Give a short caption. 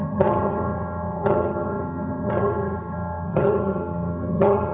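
Orthodox church bell ringing.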